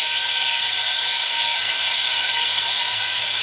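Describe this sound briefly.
AGP DM10/DM14 rig-mounted diamond core drill running in its lowest gear, the motor whining over a steady hiss as a 350 mm diamond core bit cuts wet into concrete.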